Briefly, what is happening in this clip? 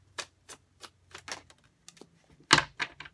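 Tarot deck being shuffled by hand: a run of short, uneven card slaps and clicks.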